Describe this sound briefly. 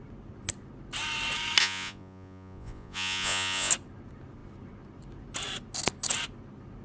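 Nikon 28Ti compact film camera being operated.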